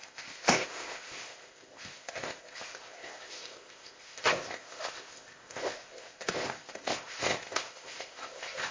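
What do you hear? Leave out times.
Plastic wrap and packing tape being cut and torn off a cardboard box, with irregular crinkling, crackling and ripping of plastic, tape and paper.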